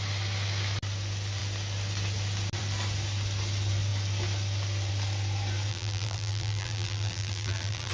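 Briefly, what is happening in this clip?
A few sharp taps and clicks on a kitchen counter.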